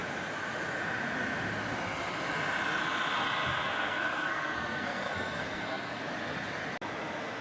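Whine of a radio-controlled model MAN truck's electric drive motor and gearbox as it pulls a tipper trailer. The whine swells for a few seconds in the middle, then fades, over a steady din of exhibition-hall noise.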